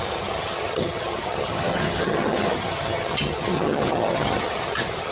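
A cooking utensil scraping and clinking against a pan as semai is stirred: a few sharp clinks with two longer scraping stretches between them, over a steady background hiss.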